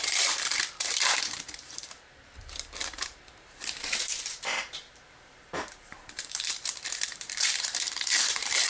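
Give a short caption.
Foil trading-card packs being torn open and crinkled by hand, in irregular bursts of crackling separated by short pauses.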